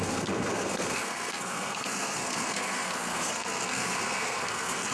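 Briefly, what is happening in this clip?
Inline skate wheels rolling on asphalt, a steady rushing noise from a pack of skaters on the move.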